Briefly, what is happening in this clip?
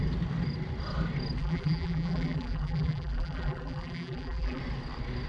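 Crickets chirping steadily over a steady low rumble from the road bike climbing.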